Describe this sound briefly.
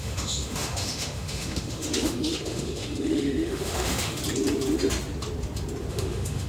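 Racing pigeons cooing in their loft.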